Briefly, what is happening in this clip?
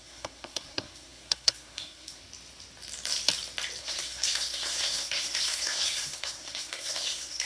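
Conch fritters frying in hot oil in a nonstick pan.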